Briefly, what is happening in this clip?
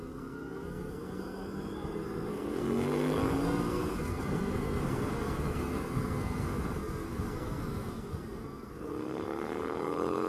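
A 1998 Honda VFR800's V4 engine pulls hard under acceleration. The revs sweep up several times.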